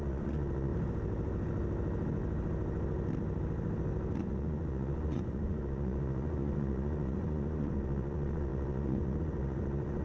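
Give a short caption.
Racing engine running loud and close.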